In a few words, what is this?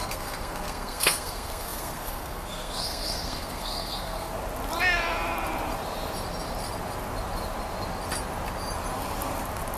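cat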